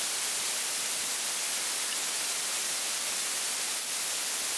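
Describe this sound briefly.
Waterfall's rushing water, a steady even hiss that does not change.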